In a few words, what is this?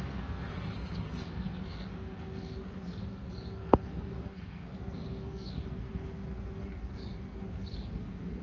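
fire engine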